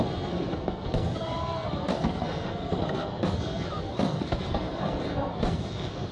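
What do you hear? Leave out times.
Aerial fireworks display.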